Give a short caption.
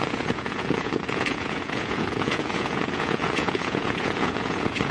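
Heavy rain falling on the tent, a dense, steady crackle of countless drops hitting the fabric.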